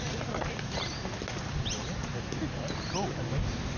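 Outdoor ambience with birds chirping several times in short high calls, and two sharp knocks about half a second and one and a half seconds in.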